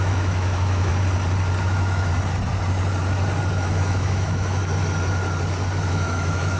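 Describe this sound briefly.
A 1965 Pontiac GTO's 389 V8 with Tri-Power triple carburetors idling steadily, heard up close in the open engine bay. A faint high whine comes and goes over the idle.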